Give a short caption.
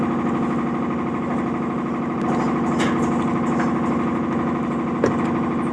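Generator engine running steadily, a constant hum with a few faint clicks over it.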